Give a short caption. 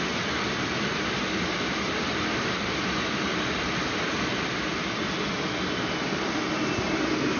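KingTech K45G4+ model jet turbine running in an RC jet on a test stand: a loud, steady rush with a high whine.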